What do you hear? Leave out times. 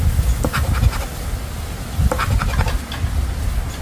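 A round, chip-shaped scratcher scraping the coating off a scratch-off lottery ticket in short, uneven strokes.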